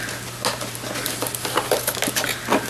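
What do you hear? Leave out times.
Stiff clear plastic clamshell packaging being bent and pried apart by hand, giving irregular sharp cracks, snaps and crinkling.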